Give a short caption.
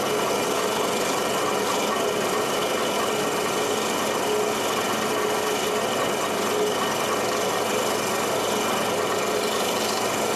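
Wire wheel spinning in a drill press, scouring the rust off a small screw held against it: a steady scratching hiss over the machine's steady hum.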